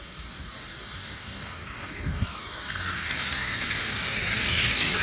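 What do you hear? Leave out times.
A car passes close by on a rain-soaked road, its tyres hissing on the wet surface.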